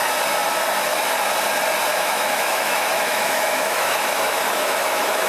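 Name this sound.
hair dryer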